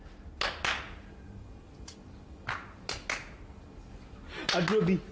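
A series of sharp, clap-like smacks in a small room: two about half a second in, three close together around two and a half seconds in, and two more near the end, followed by a brief vocal sound.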